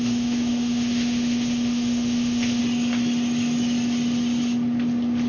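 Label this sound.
spray can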